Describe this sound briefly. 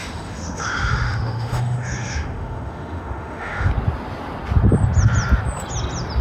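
Crows cawing repeatedly with short gaps, mixed with higher bird chirps.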